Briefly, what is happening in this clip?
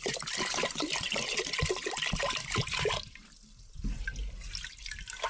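Water splashing and pouring in long rushing stretches with pauses between them.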